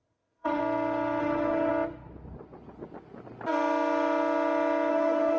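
Truck-mounted Horn Blasters multi-trumpet train horn, air-powered from an onboard compressor tank, sounding two loud blasts of its steady chord: one of about a second and a half, then after a short gap a longer one of about two seconds.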